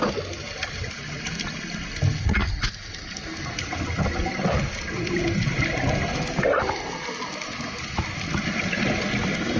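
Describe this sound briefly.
Underwater sound heard through a camera's waterproof housing: scuba divers' exhaled bubbles gurgling in swells that rise and fall.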